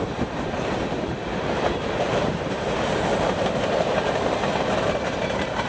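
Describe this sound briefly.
Empty centerbeam flatcars of a freight train rolling past: a steady, loud rumble of steel wheels on rail with the clickety-clack of wheels crossing rail joints.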